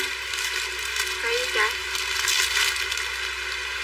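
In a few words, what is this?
plastic bag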